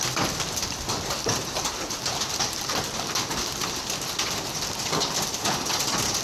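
Hail and heavy rain coming down on pavement and hard surfaces: a steady hiss of rain with irregular sharp clicks and knocks of hailstones striking, several a second. The strongest strike comes about half a second in.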